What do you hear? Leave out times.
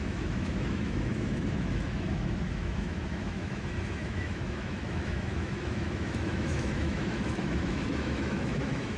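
BNSF mixed freight train rolling past, heard from inside a car.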